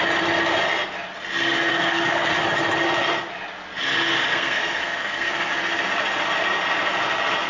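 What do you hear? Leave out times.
Wood lathe running with a steady motor hum while a tool cuts the spinning wood.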